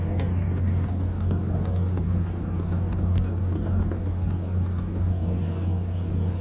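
Fishing boat's engine running at a steady low hum, with light clicks from fishing tackle being handled.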